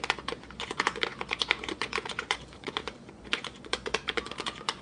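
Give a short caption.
Fast, continuous typing on an HHKB Pro 3 fitted with Cerakey ceramic keycaps, running on its Topre-style domes and coil springs: a steady stream of key clacks.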